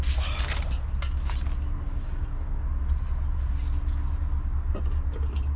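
Metal clinks and scrapes as a steel pot lid is handled and set on a small cooking pot, the sharpest clatter about half a second in and a lighter click near the end, over a steady low rumble.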